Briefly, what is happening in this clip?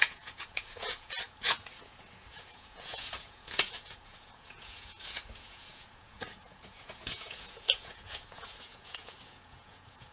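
Paper being torn and handled by hand: irregular short rips and crackly rustles, on and off.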